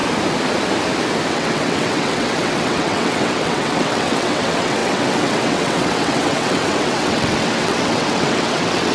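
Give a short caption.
Rain-swollen, muddy river rushing fast in flood.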